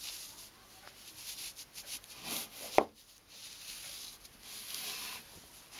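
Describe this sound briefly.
Soft swishing and rubbing of socked feet in nylon socks moving against each other and on a wooden chair seat.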